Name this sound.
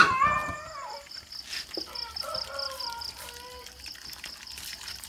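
pig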